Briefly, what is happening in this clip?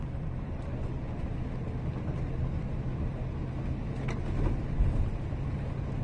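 Double-decker bus engine and tyres on a wet road, heard inside the bus as it cruises along the highway: a steady low drone.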